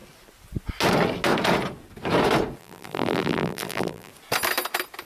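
Camping gear being handled in a pickup truck bed: a hard case is lifted out and set down on the slide-out tray, giving a string of knocks and thuds with rattling clatter between them.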